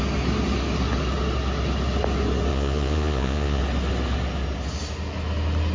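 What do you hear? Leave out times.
A diesel locomotive idles close by with a deep, steady drone.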